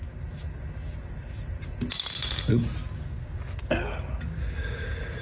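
Small metal hardware clinking: a quick run of bright, ringing clinks a little over one and a half seconds in, then a single softer knock about three and a half seconds in.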